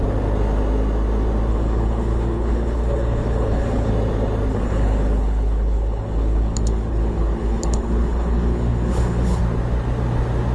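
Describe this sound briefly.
BMW R1250 GS Adventure's boxer-twin engine running while under way, with steady road and wind noise; the engine note shifts slightly in pitch.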